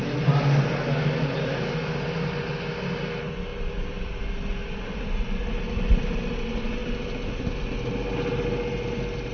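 Servo-driven liquid filling machine running a 5-litre fill, its motor humming steadily while liquid pours from the nozzle into a plastic jar. The high hiss eases about three and a half seconds in.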